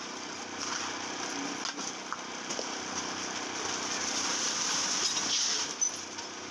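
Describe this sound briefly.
Steady whirring of an electric fan under the hiss and crackle of rice puffing in hot sand in an iron wok.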